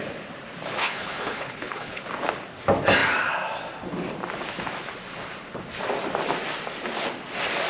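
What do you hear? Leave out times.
Scattered clunks, knocks and scuffs of a person clambering about in and around a tank's open steel engine compartment; no engine is running.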